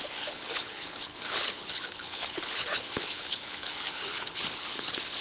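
Very young shih tzu puppies squeaking and whimpering as they play, with many short high squeaks scattered throughout over a constant hiss.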